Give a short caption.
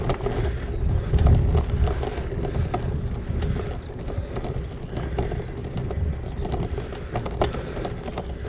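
Gravel bike riding over a rough track: a steady low rumble of tyres and wind on the microphone, with frequent knocks and rattles as the bike jolts over stones.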